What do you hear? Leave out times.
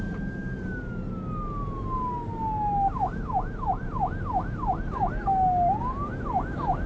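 Police siren: a slow wail that falls in pitch.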